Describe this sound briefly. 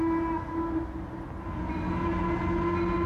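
Locomotive horn sounding long blasts over the low rumble of the approaching train.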